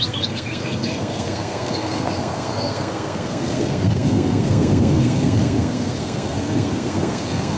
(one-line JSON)
{"title": "Walking Holme truck and bee", "date": "2011-05-29 00:27:00", "description": "parabolic dish recording looking down the valley with close up bees and long grass and a logging truck down driving up a rough track.", "latitude": "53.53", "longitude": "-1.85", "altitude": "393", "timezone": "Europe/London"}